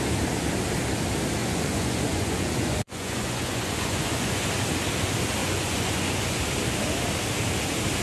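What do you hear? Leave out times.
Large waterfall and the white water below it rushing in a steady, loud, even wash of noise.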